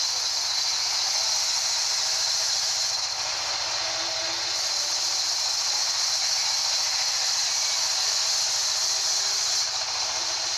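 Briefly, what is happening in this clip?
Large sawmill band saw blade cutting lengthwise through a rain tree log: a loud, steady, high-pitched hiss of the blade running through the wood.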